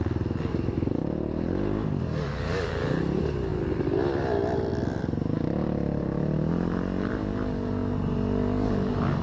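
Dirt bike engine running under load as it is ridden along a rough trail, its pitch rising and falling with the throttle.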